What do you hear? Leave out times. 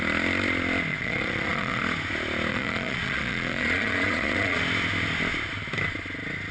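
Dirt bike engine revving up and down as it is ridden along a trail, its pitch rising and falling repeatedly with the throttle.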